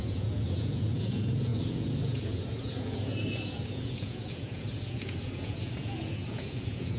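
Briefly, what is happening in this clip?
A steady low mechanical rumble.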